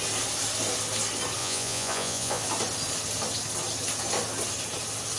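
Green peas and onions sizzling in hot oil in a steel kadai, a steady hiss with a few soft scrapes of a spoon as they are stirred.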